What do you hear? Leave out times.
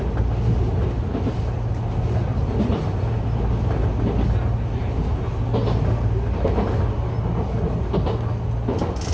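Enshu Railway 2000 series electric train running along the line, heard from inside the front car: a steady low rumble with irregular clicks and knocks from the wheels and track.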